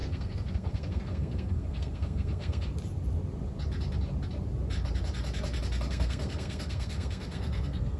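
Felt-tip marker rubbing quickly back and forth on construction paper as a small circle is coloured in, faint and scratchy, with a short lull about four and a half seconds in before the strokes pick up again.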